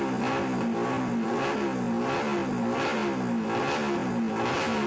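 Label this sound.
motorcycle engine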